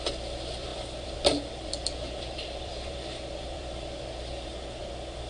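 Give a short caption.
Steady hum of a quiet room, broken by a few isolated computer keyboard clicks.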